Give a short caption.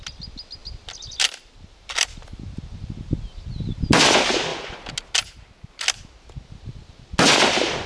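Three shots from a Ross Mk II (Model 1905) straight-pull rifle firing .303 British.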